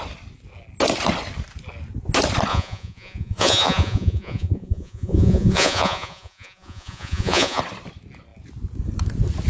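Gunshots from firearms being fired on the range: three sharp reports about a second and a quarter apart, then another a few seconds later, each followed by a brief echo.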